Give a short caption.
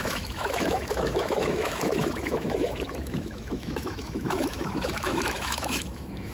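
Dog pawing and stepping in shallow water in a plastic kiddie pool: irregular splashing and sloshing in uneven bursts with short lulls between.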